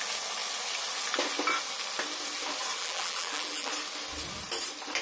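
Ground onion paste sizzling in hot oil with cumin seeds in a deep pan, with a spatula stirring through it and knocking against the pan a few times.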